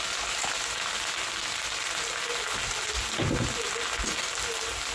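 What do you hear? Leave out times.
Rice and lamb sauce sizzling in a hot pan.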